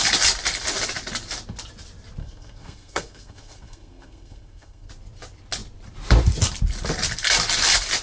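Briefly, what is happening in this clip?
Trading cards being handled over a table: two stretches of rustling and crinkling, with several sharp knocks of cards and hands set down on the tabletop.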